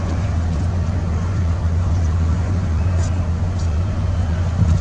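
Engine running steadily, an even low rumble with no change in speed, under faint clatter and distant voices from the unloading.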